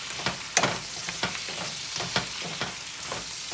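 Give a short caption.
Carrot sticks and sliced onion sizzling in hot oil in a nonstick pan, stirred with a wooden spatula that knocks and scrapes against the pan many times.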